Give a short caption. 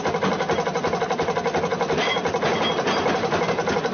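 A rail vehicle's engine running steadily at an even speed.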